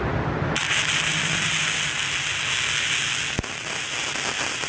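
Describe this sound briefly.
Flux-core wire welding arc from a Harbor Freight Titanium Easy Flux 125, laying a forward-and-back weave bead on cleaned steel.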